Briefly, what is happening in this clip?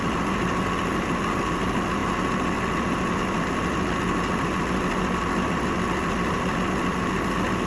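New Holland compact tractor's diesel engine running steadily at idle, heard up close from the operator's seat: a low hum with a faint higher whine over it.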